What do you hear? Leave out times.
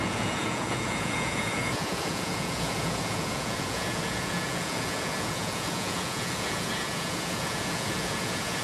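A 6FT-PD1 combined maize grits milling machine running with a loud, steady mechanical noise while corn grits pour from its outlet chute.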